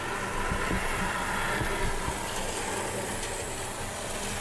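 Brass HO scale electric locomotive running along model railway track: a steady hum from its small motor and gears, with a few faint clicks about one and two seconds in. It is running with its short circuit cured.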